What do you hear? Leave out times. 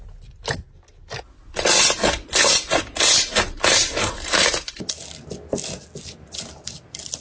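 Hands working slime close to the microphone.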